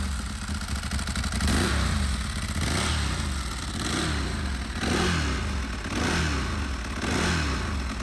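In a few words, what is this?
motorcycle exhaust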